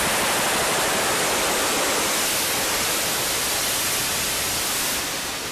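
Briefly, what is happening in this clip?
Dense, grainy hiss of harsh noise from a Mutable Instruments Clouds granular processor running 100% wet.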